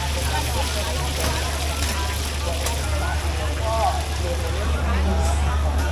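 Oil sizzling on a large flat griddle of frying hoy tod (crispy shellfish omelettes), over a steady low rumble, with a crowd chattering in the background.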